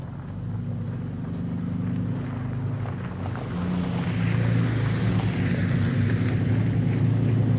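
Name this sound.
car engine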